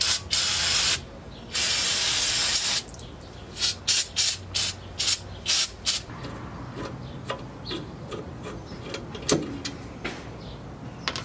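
Aerosol brake cleaner sprayed in bursts onto a car's rear brake caliper and hub: a few longer hisses, then a quick run of short squirts that stop about 6.5 seconds in. After that, a few light knocks and clicks as the caliper and pads are handled.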